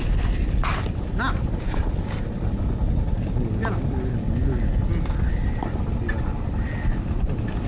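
Distant voices calling, over a steady low rumble, with a few sharp knocks scattered through.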